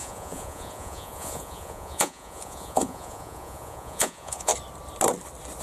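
Hand staple gun firing staples through a plastic liner into the wooden side of a planter box: three sharp, loud snaps a second or two apart, the last one doubled, with a few lighter knocks between.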